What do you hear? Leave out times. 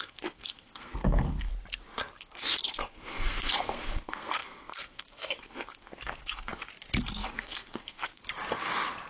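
Close-miked chewing and biting of a man eating naan bread: many short mouth clicks and crunches, faint overall.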